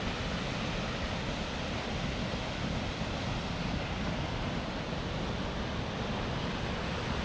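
Stock Ghyll Force waterfall in full winter spate: a steady, unbroken rush of raging water, heaviest in the low end.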